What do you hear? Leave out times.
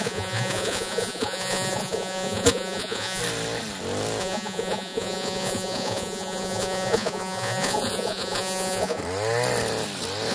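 Petrol brushcutter running and revving up and down in repeated swells as it cuts through brambles and long grass.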